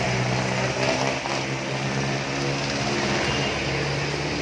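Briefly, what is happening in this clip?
Jeepney's diesel engine running close by with a steady low hum, over the noise of street traffic.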